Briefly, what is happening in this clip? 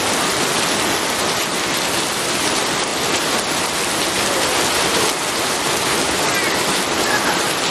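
Rain falling steadily: a dense, even hiss with no thunder.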